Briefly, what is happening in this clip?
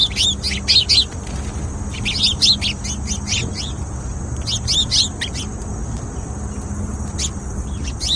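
A flock of house sparrows chirping, in irregular bursts of quick, overlapping chirps.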